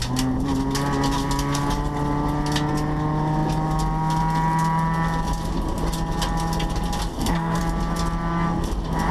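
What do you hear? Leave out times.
Rally car's engine heard from inside the cabin, running hard at high revs along a gravel stage. The note dips and climbs again at several gear changes, with a scatter of sharp clicks from gravel against the car.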